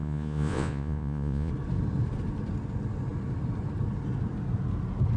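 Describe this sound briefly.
Road and engine noise of a moving car heard from inside the cabin: a steady low rumble.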